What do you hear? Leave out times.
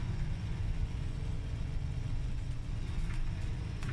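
Scania OmniCity CN94UA articulated city bus's diesel engine running with a steady low rumble.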